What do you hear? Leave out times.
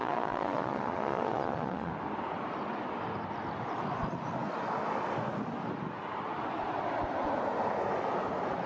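Boeing 757-200 freighter's jet engines at taxi.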